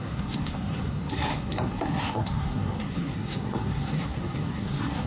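Boiled potatoes squeezed and crumbled by hand in a bowl: faint, scattered soft squishes and small clicks.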